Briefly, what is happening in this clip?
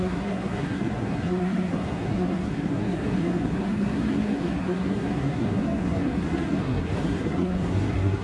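London Overground Class 317 electric multiple unit pulling away from a platform over a steady low hum.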